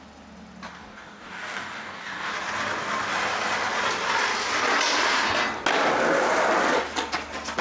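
Skateboard grinding down a metal handrail, a scraping that grows louder over several seconds, then a sharp slap of the board landing about five and a half seconds in and the wheels rolling on concrete, with another knock near the end.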